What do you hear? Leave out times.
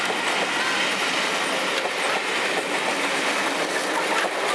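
Passenger coaches of a departing train rolling past close by, a steady rumble with wheels clicking over the rail joints.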